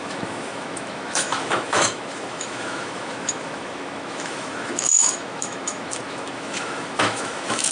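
A cupful of old removed capacitors rattling and clinking in a small clear cup: a few separate clicks, a brighter clatter about four and a half seconds in, and a busier run of rattling near the end.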